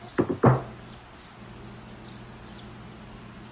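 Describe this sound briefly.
Wooden rolling pin rolling small pieces of dough on a floured wooden board, with faint scattered ticks.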